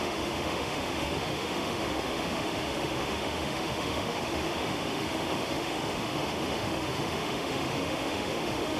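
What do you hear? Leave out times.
Steady rushing hiss of falling water.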